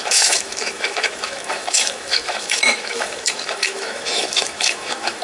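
Metal spoon and chopsticks working noodles in a ceramic bowl: scattered small clicks and scrapes, with one sharp clink of the spoon against the bowl about two and a half seconds in.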